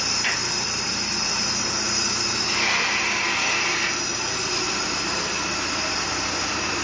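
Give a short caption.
Bell backhoe loader's diesel engine running steadily.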